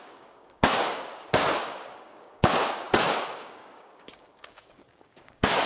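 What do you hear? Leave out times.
Pistol shots in a fast string, mostly in quick pairs with short pauses between the pairs, each shot trailing off in echo.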